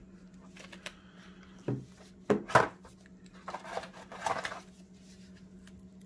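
Handling noise as a small plastic thermometer is lifted out of its cardboard box by gloved hands: a few knocks of plastic against cardboard, the loudest about two and a half seconds in, then a short rustle.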